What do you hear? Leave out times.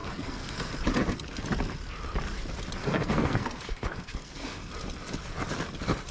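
YT Capra mountain bike ridden along a dirt forest trail: tyres rolling over soil and leaves, with irregular knocks and rattles from the bike over bumps. A steady low rumble of wind buffets the action-camera microphone.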